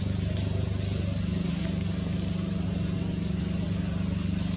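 An engine running steadily at an even, low pitch, with no change in speed.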